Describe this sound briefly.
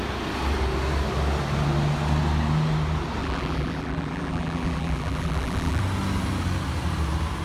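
MBTA transit buses running at a busway.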